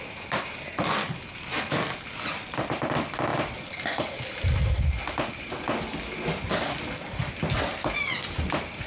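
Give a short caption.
Kitten playing with a battery-powered Flutterfly spinning butterfly toy on a tile floor.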